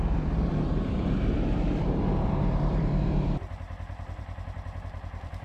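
Snowmobile engine running steadily and loudly. About three and a half seconds in it gives way to a quieter engine idling with a fast, even pulse.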